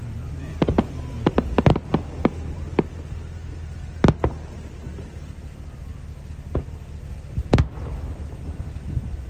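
Aerial fireworks shells bursting: a quick cluster of sharp bangs and crackles a half to two and a half seconds in, then single louder booms about four and seven and a half seconds in, with a few fainter pops between, over a steady low rumble.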